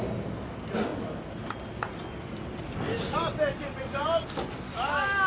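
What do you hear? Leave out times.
Steady low drone of boat engines working the bridge bays.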